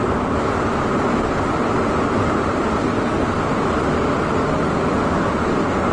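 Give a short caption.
Steady running noise of a Trolza-5265.00 Megapolis trolleybus under way, heard from inside the passenger cabin: an even rumble and road noise with no distinct knocks or changes.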